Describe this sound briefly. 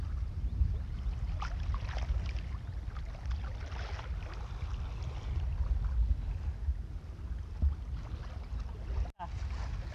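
Wind buffeting the microphone in a steady low rumble, over shallow sea water sloshing and splashing around wading legs.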